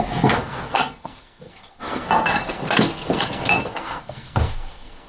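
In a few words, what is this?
kitchen items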